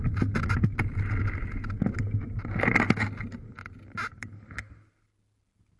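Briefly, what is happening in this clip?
Mountain bike riding fast down a loose stony trail: a steady rumble and crunch of tyres on gravel, with many small clicks and rattles from stones and the bike.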